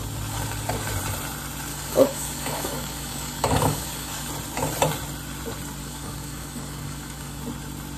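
Okra sizzling in hot oil in a steel pot while a spoon stirs it, with a few sharp clinks of the spoon against the pot.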